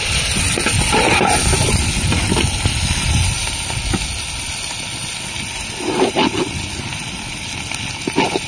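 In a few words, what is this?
sizzling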